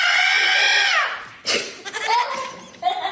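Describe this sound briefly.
Cat yowling in two long drawn-out calls.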